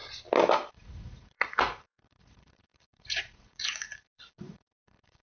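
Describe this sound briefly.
Fingers pressing and poking into white slime packed in a small plastic bottle, making a string of short crackly, sticky squishes.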